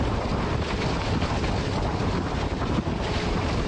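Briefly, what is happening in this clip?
ALCO HBU-20 diesel locomotive under way, a steady loud rumble of engine and running gear with heavy wind buffeting the microphone.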